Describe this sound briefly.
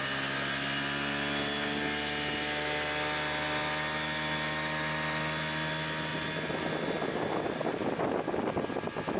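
Speedboat engine accelerating.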